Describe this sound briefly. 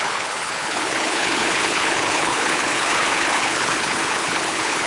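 Go-kart motor running steadily.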